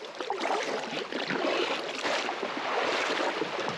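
Creek water splashing and rushing around a kayak as it is paddled, a continuous loud wash of water noise.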